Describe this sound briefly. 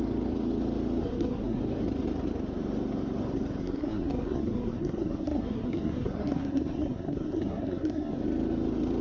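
Predator 212 single-cylinder four-stroke engine on a Craftsman GT5000 riding mower, running steadily as the mower drives along a dirt trail.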